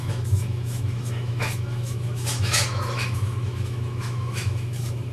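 Vikings Blade Chieftain double-edge safety razor scraping through stubble in a series of short, scratchy strokes, the loudest about halfway through, over a steady low hum.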